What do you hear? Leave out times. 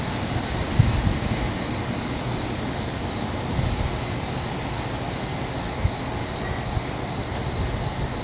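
Steady, high-pitched insect chorus with a row of even, pulsing chirps just beneath it. A few low thumps.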